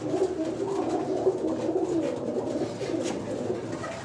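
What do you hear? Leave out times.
A loft full of domestic pigeons cooing continuously, the sound close and boxy in a small enclosed room.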